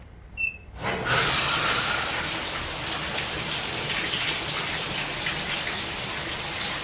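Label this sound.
shower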